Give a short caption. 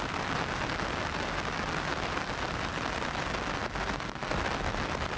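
Steady rain falling, a dense, even hiss.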